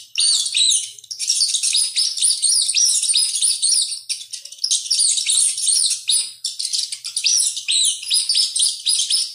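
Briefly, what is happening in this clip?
Rodents squealing: a dense, near-continuous stream of rapid high-pitched squeaks, with a few brief breaks.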